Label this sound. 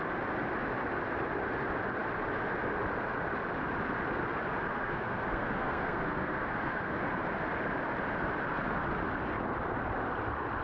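stream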